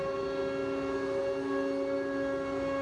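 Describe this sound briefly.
CNC router with a vacuum table milling a grid of pockets into an MDF sheet: a steady machine whine of several held tones over cutting noise.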